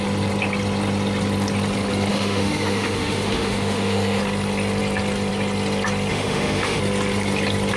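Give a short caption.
Aquarium filter running: a steady trickle of water with many small ticks, over a constant low electric hum.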